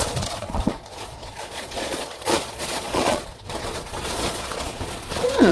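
Tissue paper and card packaging rustling and crinkling in irregular handling bursts as a beauty subscription box is opened. A short sliding tone comes near the end.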